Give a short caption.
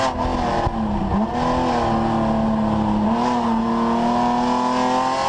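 A BMW 3 Series race car's engine heard from inside the stripped cabin under hard driving. Its pitch rises and falls.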